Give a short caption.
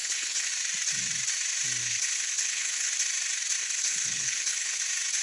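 Battery-powered Thomas & Friends toy engines' small electric motors whirring, with a fast rattle from the gears and wheels as two engines strain against each other on plastic track.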